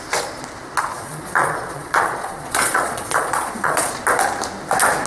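Table tennis ball clicking off the bats and the Cornilleau table in a rally. A few scattered taps come first, then from about two seconds in a steady run of strikes, two to three a second.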